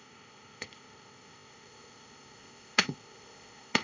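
Clicks of a computer mouse button: one faint click about a second in, then two sharp clicks about a second apart near the end, each a quick press and release.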